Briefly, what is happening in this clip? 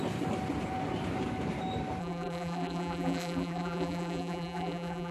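A passenger train's coaches rolling past close by, the steel wheels rumbling on the rails with a thin steady tone over the noise.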